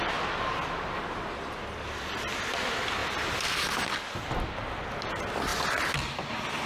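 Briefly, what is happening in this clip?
Ice hockey play close by: skate blades scraping the ice, with sharp clacks of sticks and puck.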